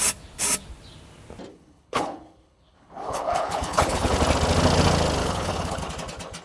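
Two short hisses of starter fluid sprayed into the carburetor intake of an 18 hp Briggs & Stratton riding-mower engine, then the engine is cranked on ether for about three and a half seconds, a fast rhythmic churning that stops shortly before the end. It is a quick starting test for compression.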